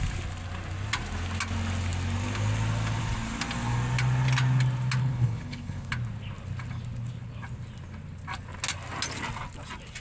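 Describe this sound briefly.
Hand tools clicking and clinking on metal while a car's A/C compressor and its clutch are worked on, with scattered sharp knocks over a low, uneven hum.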